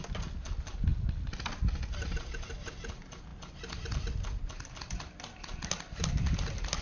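Gusty wind buffeting the camera microphone, with rapid clicking of airsoft guns firing across the field, the clicks coming thicker near the end.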